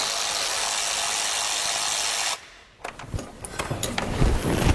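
A steady loud hiss that cuts off suddenly about two and a half seconds in, followed by irregular clicks and metallic taps of ratchet and wrench work on thermostat housing bolts.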